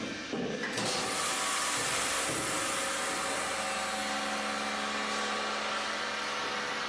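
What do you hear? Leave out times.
Modified atmosphere tray-sealing machine running its sealing cycle. A few knocks come as the lid shuts.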